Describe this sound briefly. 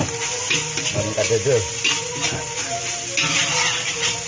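Metal spatula scraping and clanking against a wok as fried rice is stir-fried over a gas flame, with irregular sharp clanks over a steady frying sizzle.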